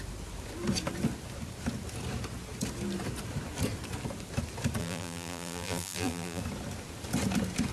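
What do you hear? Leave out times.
Degus scurrying and scratching about their cage shelves: faint taps and clicks of small claws.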